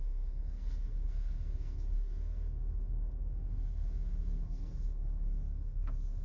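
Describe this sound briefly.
Car driving, heard from inside the cabin.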